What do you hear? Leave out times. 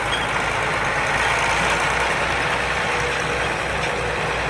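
Farm tractor engine running steadily.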